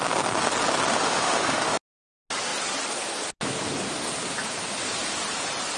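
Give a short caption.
Torrential rain pouring steadily onto a flooded street, a dense even hiss.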